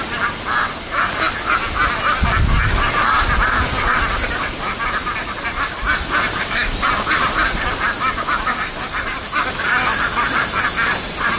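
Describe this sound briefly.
A flock of aigamo ducks quacking, many overlapping calls all through, in places denser and louder.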